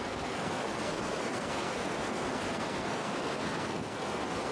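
Wadi in flash flood: a fast, muddy torrent rushing and churning in a loud, steady wash of water noise.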